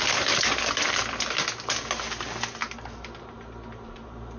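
Crinkly plastic bag of shredded mozzarella, crackling in rapid dense clicks as cheese is pulled out. About two and a half seconds in it drops to a few faint ticks while the cheese is sprinkled over the dish.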